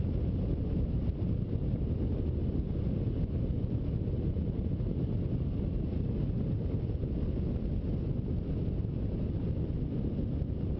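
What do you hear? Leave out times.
Airflow over a hang glider in flight buffeting the wing-mounted camera's microphone: a steady, low wind rush.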